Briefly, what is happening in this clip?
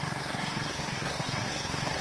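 Front-tine garden tiller's small gas engine running steadily as its tines churn through dry soil.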